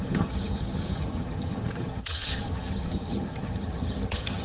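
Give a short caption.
Blades and tools of a Victorinox Tinker Swiss Army knife snapping shut against their springs.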